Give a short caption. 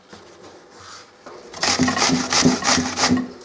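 Green apple rubbed up and down the coarse side of a metal box grater.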